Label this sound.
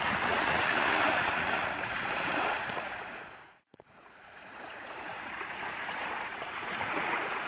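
water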